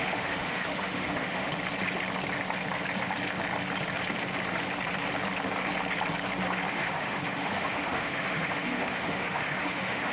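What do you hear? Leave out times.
Pieces of chicken deep-frying in very hot oil in a pan, a steady sizzle and bubbling.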